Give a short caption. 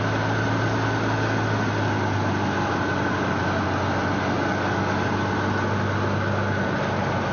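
Tractor-powered wheat thresher running steadily under the PTO drive of a New Holland Dabung 85 tractor: a deep engine drone with a constant higher whine from the threshing drum and blower.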